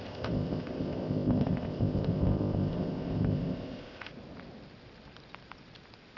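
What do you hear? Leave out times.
Thunder from a nearby lightning strike.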